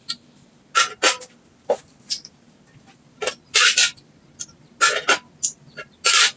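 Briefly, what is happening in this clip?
Metal ladle scraping and tapping against the inside of an empty wok in a series of short, irregular strokes.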